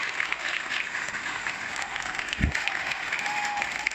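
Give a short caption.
Large audience applauding, with a few scattered cheers and calls.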